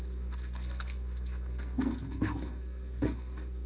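A party boat's engine drones steadily with a low, even hum, while a few knocks and clatters from gear or fish being handled on deck sound about two and three seconds in.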